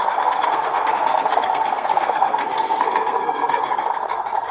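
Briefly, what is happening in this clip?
Small plastic clicks and rustles as a 3D-printed rubber band car is handled and its rear axle wound.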